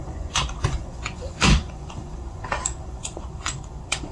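Scattered clicks and taps from a small child's hands on a computer mouse and desk, about ten in all at uneven spacing. The loudest is a sharp knock a little under one and a half seconds in.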